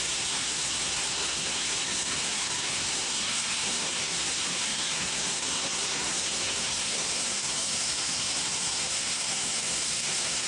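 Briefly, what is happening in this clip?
Trumpf laser cutting machine cutting 2 mm aluminium sheet.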